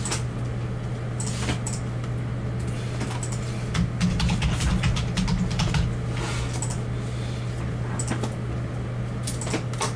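Scattered clicks from a computer keyboard and mouse, with a cluster of louder low knocks about four to six seconds in, over a steady low hum.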